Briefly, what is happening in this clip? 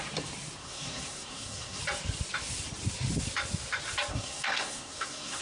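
Brush head of a water-fed cleaning pole scraping and knocking over a conservatory roof in irregular strokes, with short scrubbing sounds and clicks.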